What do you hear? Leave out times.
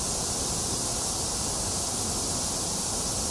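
Steady, unchanging white noise of the kind played to soothe babies to sleep: a low rumble and a high hiss with a weaker middle, no drops, breaks or changes.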